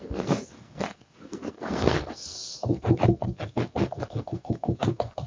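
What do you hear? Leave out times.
A paintbrush dabbing paint onto a canvas in quick light taps.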